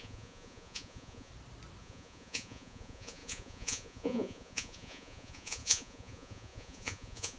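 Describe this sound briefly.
Cooked snow crab shell being cracked and peeled apart by hand: a dozen or so small, sharp clicks and snaps scattered irregularly.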